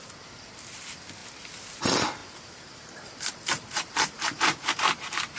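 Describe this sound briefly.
Leafy greens being sliced against a sickle blade.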